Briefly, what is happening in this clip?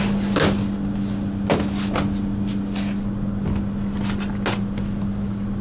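A knife cutting laminated croissant dough into triangles on a stainless steel bench: a handful of short, sharp taps of the blade on the steel.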